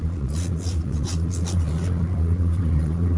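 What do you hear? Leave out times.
Ink brush pen's bristles scratching across MÅLA drawing paper in short, irregular strokes, over a low steady hum.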